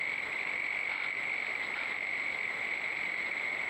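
Steady, unbroken high-pitched chorus of small calling animals, frogs or insects of the bush, with faint rustles about one and two seconds in as the buck's antlers work a sapling.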